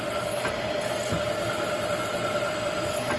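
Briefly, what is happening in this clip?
Milling machine spindle running with a steady hum while a long 0.201-inch tap drill is hand-fed down through a chain sprocket's hub to make the hole for a 1/4-20 set-screw thread.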